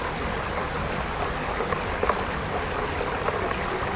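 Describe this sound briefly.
Shallow woodland stream trickling and flowing steadily and softly.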